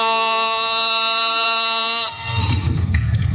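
A man's voice calling a long, drawn-out military drill command, scooping up into one steady held note for about two and a half seconds and then cutting off sharply.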